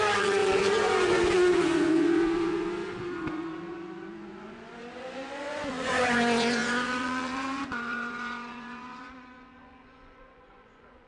Jacksons Ln, Scarborough, UK - gold cup 2022 ... 600 group one practice ...
the steve henshaw gold cup 2022 ... 600 group one practice ... dpa 4060s on t-bar on tripod to zoom f6 ... red-flagged then immediate start ...